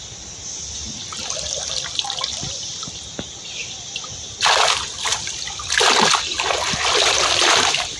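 Water splashing and running off a wet cast net as it is hauled up out of a pond: quiet trickling at first, then a few loud splashes from about halfway through.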